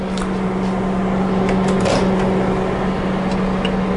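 Microwave-convection oven humming steadily, with a single clunk about two seconds in as its door is opened.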